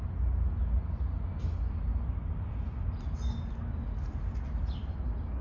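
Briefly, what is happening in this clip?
Steady rain falling, with a low rumble under it. A few short bird chirps come through.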